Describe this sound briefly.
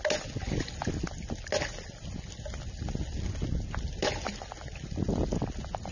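Water sloshing and splashing against a small boat's side around a hooked tuna held at the surface.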